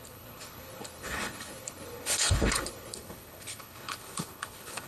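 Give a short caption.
Clicks and clatters of hands and small tools working on an opened laptop.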